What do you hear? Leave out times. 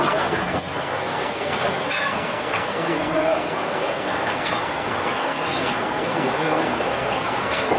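Busy commercial kitchen din: a steady rushing noise of gas burners and kitchen machinery, with scattered clinks of metal utensils and bowls and some background voices.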